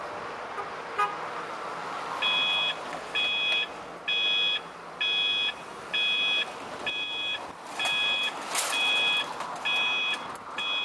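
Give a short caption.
Automatic level crossing warning alarm.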